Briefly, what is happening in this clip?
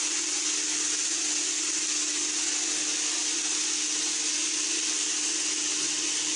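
N-scale model train running on the layout: a steady whirring hiss with a low hum underneath, unchanging throughout.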